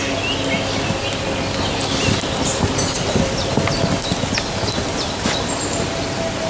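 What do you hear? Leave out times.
Hoofbeats of a mare and her foal trotting and cantering loose on sand arena footing: irregular, soft knocks.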